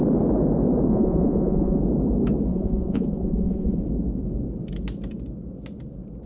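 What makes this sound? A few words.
boom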